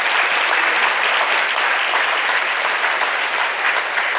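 Audience applauding, a steady patter of many hands clapping that eases off slightly toward the end.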